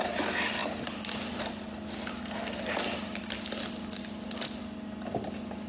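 Sealed plastic bags of Lego pieces rustling and tapping on a wooden table as they are taken out of the cardboard box, with the box being handled. There is an irregular string of small clicks and taps, the sharpest about two and a half seconds in, over a steady low hum.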